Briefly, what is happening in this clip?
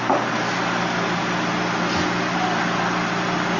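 Steady hum of running kitchen machinery.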